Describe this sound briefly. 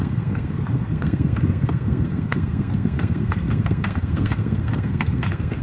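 Wire whisk beating cream in a plastic tub, the wires clicking rapidly against the sides, over a steady low rumble.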